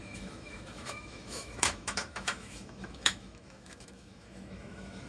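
Several sharp clicks and taps, clustered about two seconds in with one more a second later, then a brief rustle near the end. This is handling noise as a black power cord and its plug are laid onto an LED TV's sheet-metal backlight panel.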